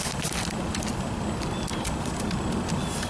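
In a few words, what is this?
paper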